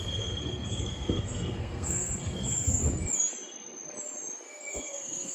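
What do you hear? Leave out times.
GO Transit bilevel passenger coaches rolling slowly past on arrival, their steel wheels and brakes giving repeated high-pitched squeals over a low rumble.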